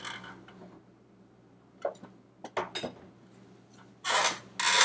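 A few light clicks and taps of things being handled on a kitchen counter, then short rustling scrapes near the end.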